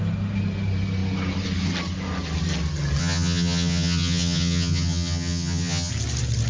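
Messerschmitt Bf 109 G-4's Daimler-Benz DB 605A inverted V12 engine in a low flypast. The engine note drops in pitch as the aircraft passes, peaks in loudness about three and a half seconds in, then turns to a rough crackle as the aircraft banks away.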